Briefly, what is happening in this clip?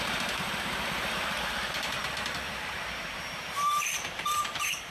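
5-inch gauge live steam model locomotive running past close by.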